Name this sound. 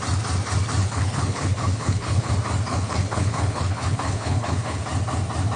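engine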